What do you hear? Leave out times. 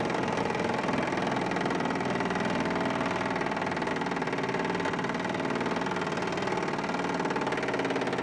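Impact wrench tightening a fuel tank strap bolt through a socket on an extension.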